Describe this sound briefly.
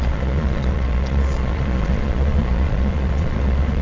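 Scania S500 truck cruising on the highway: a steady low rumble of engine and road noise.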